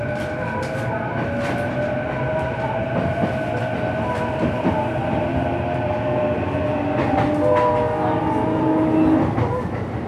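Running sound inside a JR East E233-series motor car: the VVVF inverter and traction motors whine in several tones that slowly rise in pitch as the train gathers speed, over steady wheel-and-rail rumble with faint rail-joint clicks. The motor tones fade about nine and a half seconds in.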